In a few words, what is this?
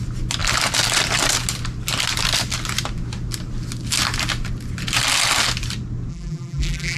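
paper wrapper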